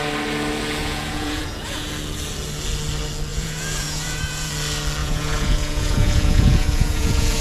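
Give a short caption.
Flite Wing 200 electric RC helicopter in flight: a steady pitched whine of the motor and spinning rotor, holding several even tones.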